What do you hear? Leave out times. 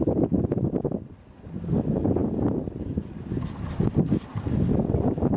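Wind buffeting the microphone.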